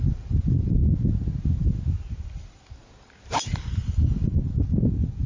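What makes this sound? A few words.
golf club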